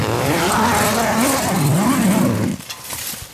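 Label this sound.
zipper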